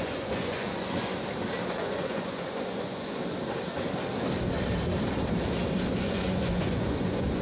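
Freight train rolling past: steady rail noise with wheel clacks over the joints, and a deeper rumble that grows louder about halfway through.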